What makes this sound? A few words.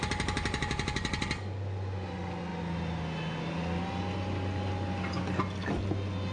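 hydraulic breaker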